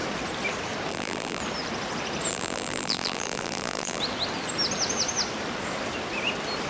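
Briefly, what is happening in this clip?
Steady rush of falling water from a mountain waterfall and stream, with small birds singing over it throughout in repeated short chirps and quick trills.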